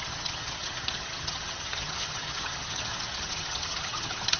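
Onion-and-spice masala sizzling steadily in hot oil in a kadai, with scattered faint crackles.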